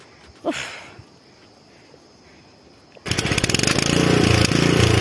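Small petrol engine of a walk-behind power tiller running loudly with a fast, even firing beat. It cuts in abruptly about two and a half seconds in, after a quiet opening.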